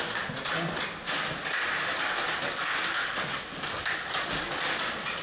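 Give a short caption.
Stiga table hockey game in play: quick, irregular plastic clacks and rattles as the player rods are pushed and spun and the plastic figures knock against each other and the rink.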